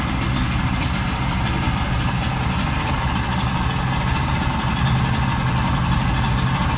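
Yamaha 50 hp two-stroke outboard motor idling steadily just after starting, at almost 1500 rpm.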